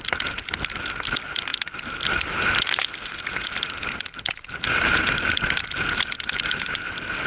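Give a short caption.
Strong storm wind buffeting the camera microphone in rough, rising and falling gusts, with a thin steady whistle underneath.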